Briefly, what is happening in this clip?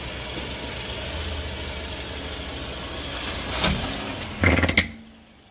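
Idling car engine, a steady low rumble, with a few short sharp cracks over it.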